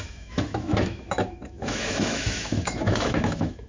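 Steel clutch drum, hub and shaft parts of a Ford 6R80 automatic transmission clinking and knocking against each other and the bench as they are worked apart by hand: a string of irregular sharp knocks.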